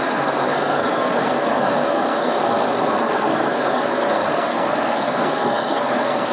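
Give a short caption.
Concrete floor grinder-polisher and its dust-extraction vacuum running steadily while polishing with resin-bond diamond pads: a continuous rushing noise with a steady mid-pitched tone.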